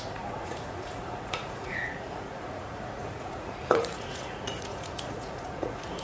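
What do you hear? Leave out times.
Thick vegetable-and-egg batter plopping and squelching as it is scraped with a silicone spatula out of a glass bowl into a glass baking dish. Scattered soft wet sounds with a few sharp clicks of spatula and glass.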